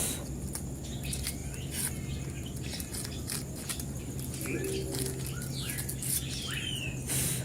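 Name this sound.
bird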